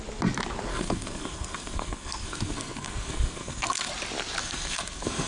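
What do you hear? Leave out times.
Water sloshing and splashing beside an inflatable raft.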